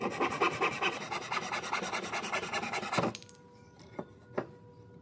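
Japanese-style handsaw cutting across a wooden board in rapid, even strokes for about three seconds, stopping once the piece is cut through. Two light knocks follow.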